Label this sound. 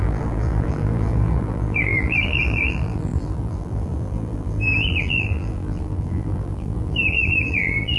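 bird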